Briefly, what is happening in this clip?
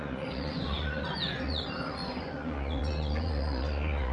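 Starlings in a tree calling busily, a continuous mix of chirps, whistles and quick squeaky sweeps, with a steady low hum underneath.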